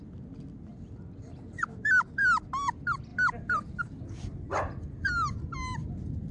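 A month-old Jindo-mix puppy whining: about ten short, high cries that each drop in pitch, starting about one and a half seconds in. It is the distress whine of a puppy separated from its mother and calling for her.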